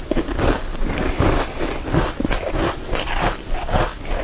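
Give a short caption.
Close-up biting and chewing of a pink frozen food bar: many irregular, sharp crunches and cracks as pieces are bitten off and chewed.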